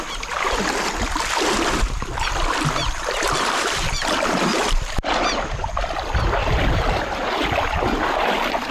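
Water sloshing and swishing around a person's legs as they wade knee-deep through floodwater, swelling in repeated surges with the strides.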